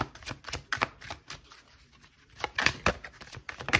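Oracle card deck being shuffled by hand, the cards flicking and slapping against each other in quick irregular clusters with short pauses between them.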